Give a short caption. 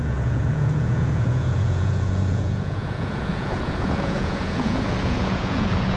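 Car driving on a road.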